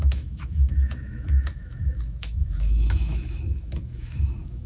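Small paper-craft pieces handled on a wooden tabletop: sharp clicks and taps with short spells of light rustling and a few low thuds, as foam adhesive squares are peeled and stacked.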